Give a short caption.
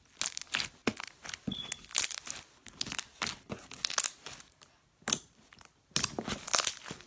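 Glossy white slime being stretched, folded and squeezed by hand, making a rapid, irregular run of sticky clicks and pops with a few brief pauses.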